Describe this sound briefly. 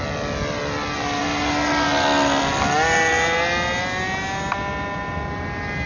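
Radio-controlled Sonic High Wing 25 model plane's O.S. .25 FX two-stroke glow engine flying past: the buzz grows louder.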